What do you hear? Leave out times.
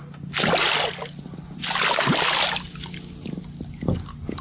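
A hooked redfish splashing at the water's surface beside the boat.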